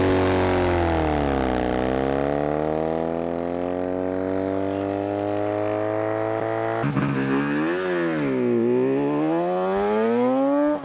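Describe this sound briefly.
Motorcycle and car engines accelerating hard in a series of short cuts, revs climbing and dropping back with each gear change.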